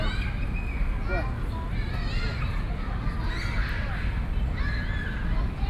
榮星公園, Zhongshan District - Kids sounds
Kids play area, Binaural recordings, Zoom H4n+ Soundman OKM II
Taipei City, Taiwan, 20 January 2014